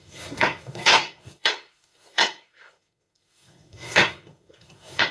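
Kitchen knife slicing through a peeled apple and striking a plastic cutting board: six sharp cuts, the first four about half a second apart, then a pause of about a second and a half before the last two.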